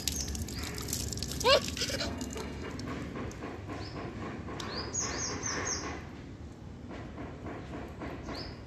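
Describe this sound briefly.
Water from an outdoor tap trickling and splashing in short spells as a small child plays with it.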